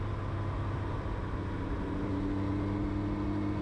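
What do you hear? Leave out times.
Carbureted Yamaha YZF-R1's inline-four engine running steadily as the bike is ridden, its note slowly rising and falling with the throttle.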